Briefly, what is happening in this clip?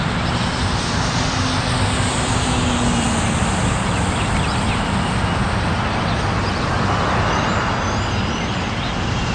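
RC Sbach 3D model airplane making fast passes.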